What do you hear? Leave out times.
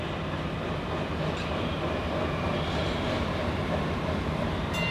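DART light rail trains (Kinkisharyo cars) running on street-level track, with a steady rumble of motors and wheels.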